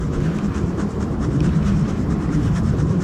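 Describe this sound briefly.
Spinning reel cranked steadily during a lure retrieve: a soft scratchy whirr over a low rumble.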